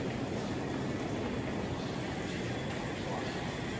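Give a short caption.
Steady low background hum of a supermarket, with faint voices of other shoppers now and then.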